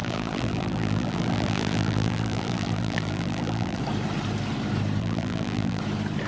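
A sailing yacht's engine running steadily as the boat motors along, an even low hum, with water rushing past the hull.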